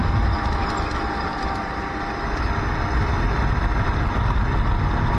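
Racing kart engine running steadily at speed, heard from the driver's seat, with a steady whine over a dense low rumble.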